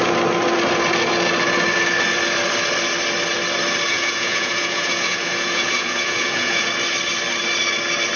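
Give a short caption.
Bandsaw running steadily, its blade cutting lengthwise through a striped laminated wooden longboard deck to trim away a crack.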